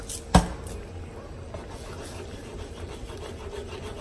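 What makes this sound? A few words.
pepper grinder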